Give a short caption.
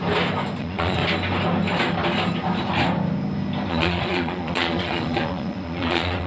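Komatsu PC210 hydraulic excavator's diesel engine running steadily under load, with rock and dirt clattering and scraping in the bucket as it digs through broken stone.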